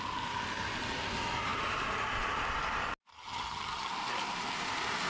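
Food frying in a pan on a camping stove: a steady sizzling hiss over rough wind rumble on the microphone. It drops out for a moment about two and a half seconds in.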